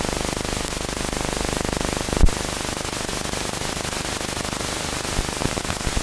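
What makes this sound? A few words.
film noise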